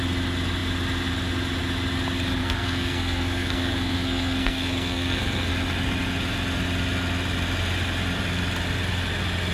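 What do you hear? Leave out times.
Piston engine and propeller of a Cub bush plane running steadily in cruise flight, heard from inside the cabin.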